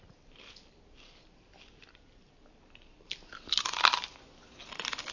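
A baby crunching and chewing a crispy puffed snack, with small crackles throughout, a louder crunch about four seconds in and another near the end.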